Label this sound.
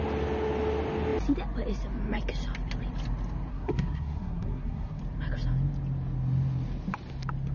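car engine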